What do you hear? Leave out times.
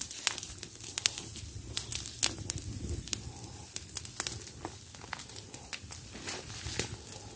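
Irregular sharp crackles and pops from a small wood fire and hot oil frying in a pan over it, over a faint steady hiss.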